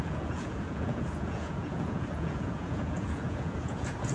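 Steady low drone of engine and road noise inside the cabin of a 2014 PAZ-4234-05 bus on the move, with a few faint rattles near the end.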